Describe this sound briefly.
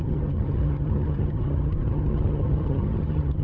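Honda CR-Z's 1.5-litre four-cylinder engine and tyre noise heard inside the cabin as the car pulls away from a stop. A few light clicks come first.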